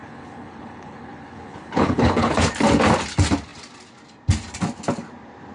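Objects crashing and clattering off a shelf, including a Simplex wall clock falling, its glass face cracking. First a dense run of crashes for about a second and a half, then one sharp loud hit about four and a half seconds in, followed by a couple of smaller knocks.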